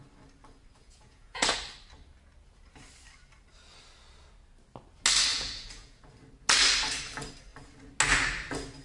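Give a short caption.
A polypropylene broadsword striking a hanging wooden ball, nine sharp knocks each trailing off in the hall's echo.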